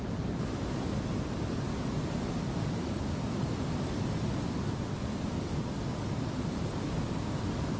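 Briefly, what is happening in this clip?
Steady, loud rush of a fast-flowing river current.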